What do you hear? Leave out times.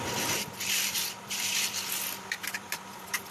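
Industrial sewing machine stitching piping along a blouse neckline, running steadily with its motor humming.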